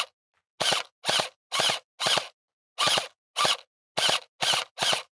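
UnlocX V2 electric gel ball blaster pistol firing about ten sharp shots, roughly two a second, in short runs with brief pauses. The shots stop near the end.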